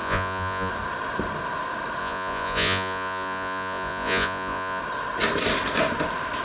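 Pop-up toaster being loaded: a slice of bread knocks into the slot about two and a half seconds in, then the lever is pushed down with a short run of clicks about five and a half seconds in. A faint steady high hum runs underneath.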